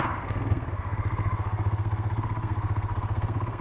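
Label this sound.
motorcycle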